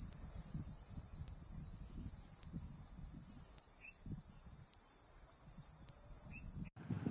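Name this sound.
cicada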